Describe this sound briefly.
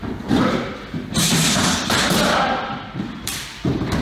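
Several irregular, dull thuds of two MMA fighters clinching and striking each other, with bodies and bare feet landing on the padded mat.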